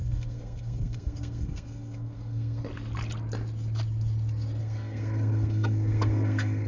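A steady low motor hum that grows a little louder past the middle, with scattered light clicks and rubbing from a headlight lens being hand-sanded.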